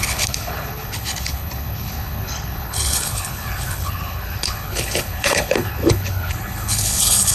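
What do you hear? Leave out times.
Food preparation sounds: scattered knocks and clicks.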